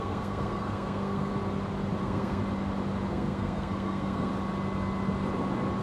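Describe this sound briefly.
Tobu 8000 series electric train running at a steady speed, heard from inside motor car MoHa 8270: a steady rumble of wheels on rail with an even hum from the traction motors and gearing.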